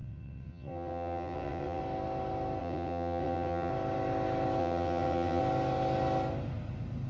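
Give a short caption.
Union Pacific GE C45AH (ES44AC) diesel locomotive sounding its multi-note air horn in the grade-crossing pattern: long, long, short, long. The locomotives' diesel engines run underneath, growing louder as they approach. The horn's pitch drops during the short blast as the lead unit passes.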